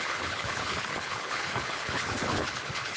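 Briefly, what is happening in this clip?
Passenger train running on the rails.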